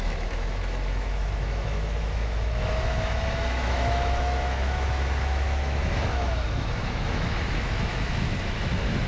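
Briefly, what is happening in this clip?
Car driving through city streets.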